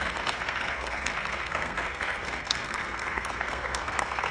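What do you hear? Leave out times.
Audience applause: many people clapping together. It breaks out at once and holds steady.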